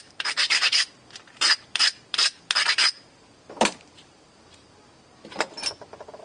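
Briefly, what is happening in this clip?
Edge of a chert flake being abraded with a stone abrader, about a dozen quick scraping strokes that prepare the edge for pressure flaking.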